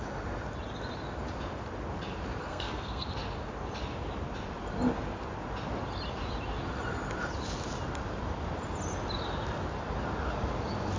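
Outdoor ambience: a steady low rumble with small birds chirping now and then, and one short thump about halfway through.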